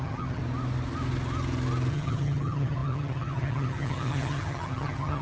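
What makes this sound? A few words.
siren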